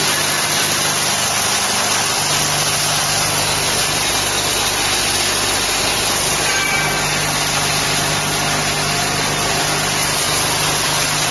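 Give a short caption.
Wood charcoal grinder running: a loud steady mechanical noise over a constant low hum.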